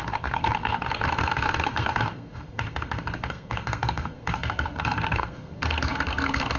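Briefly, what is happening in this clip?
GK61X mechanical keyboard with lubed and filmed Gateron Red Ink V2 linear switches, a stainless steel plate and DSA keycaps, resting on a felt desk mat.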